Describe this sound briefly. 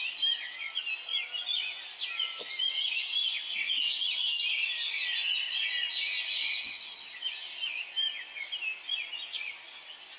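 Onions and ginger-garlic frying in oil in an aluminium pot, a dense sizzling crackle that swells and fades in waves, with a few faint knocks of a wooden spatula.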